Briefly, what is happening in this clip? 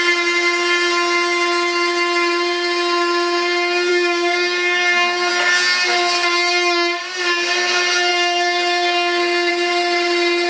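Handheld rotary tool running at high speed with a steady, high-pitched whine while trimming cured fibreglass.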